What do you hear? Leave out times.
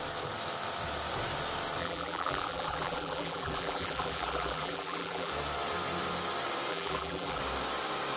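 Miniature supercharged V8 model engine in an RC boat running steadily.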